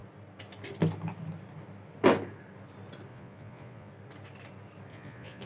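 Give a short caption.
Kitchen knife slicing through a peeled raw mango held in the hand, with slices falling onto a stainless steel plate: about half a dozen separate crisp cuts and taps.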